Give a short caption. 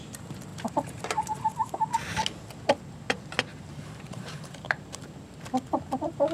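Several hens clucking in short, soft calls while feeding.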